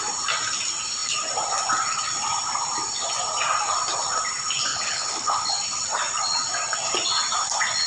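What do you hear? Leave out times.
Stream-side ambience.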